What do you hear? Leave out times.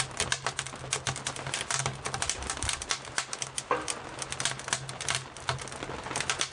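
Freshly lit wood fire in a woodstove, crackling and popping as the kindling catches: a dense, irregular run of sharp snaps over a low, steady hum.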